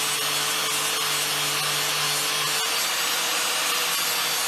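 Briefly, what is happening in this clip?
Angle grinder with a flap disc grinding welded steel.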